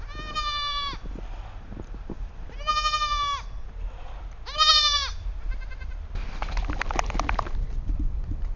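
A goat bleating three times, each call short and falling away at the end. A scratchy rustling noise follows about six and a half seconds in.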